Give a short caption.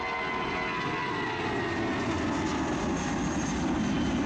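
Airbus A320's twin turbofan engines at takeoff thrust as it lifts off and climbs away.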